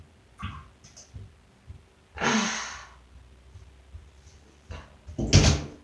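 Handling noise from a plush toy cat pressed and moved close to the phone's microphone: scattered soft knocks, a breathy rush about two and a half seconds in, and a louder thump near the end.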